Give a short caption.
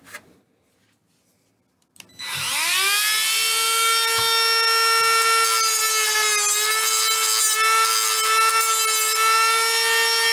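Irregular scraping, rubbing and light knocks as a plastic tube is handled and worked by hand.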